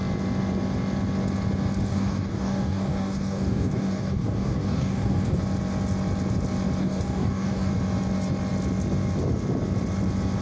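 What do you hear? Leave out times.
Small motorcycle engine running at road speed, heard from on board the moving bike.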